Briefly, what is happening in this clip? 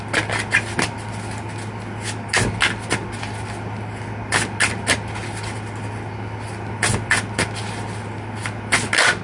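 Deck of tarot cards being shuffled by hand.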